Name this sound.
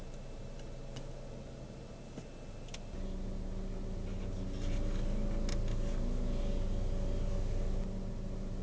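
motor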